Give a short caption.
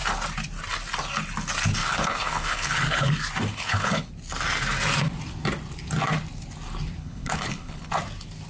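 Plastic spoon stirring and folding a wet, foamy slime mixture with decorative sand in a glass dish, making a steady crackly squelching.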